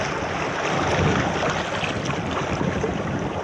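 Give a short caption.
Shallow water lapping and sloshing around a wading angler's legs, with wind buffeting the microphone.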